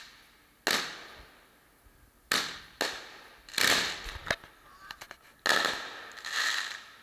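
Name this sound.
fireworks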